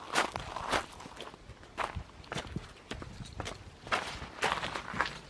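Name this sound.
footsteps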